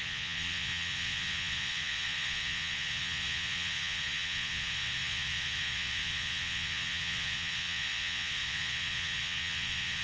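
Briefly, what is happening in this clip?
Steady rush of wind over a camera mounted on the roof of a moving Porsche 911 Turbo S, with the low drone of its twin-turbo flat-six underneath. The engine note drops away and comes back a few times.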